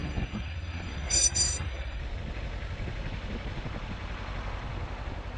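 Kawasaki Versys 300 motorcycle's parallel-twin engine idling with a steady low rumble. About a second in, two short high-pitched beeps sound.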